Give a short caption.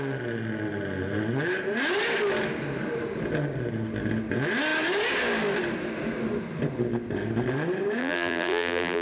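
2003 Ferrari F360's 3.6-litre V8 revving through a Fabspeed Maxflo muffler and quad tips.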